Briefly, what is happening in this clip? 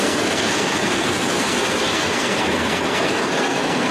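Freight train cars rolling past close by at speed: a steady, loud rolling noise of steel wheels on the rails.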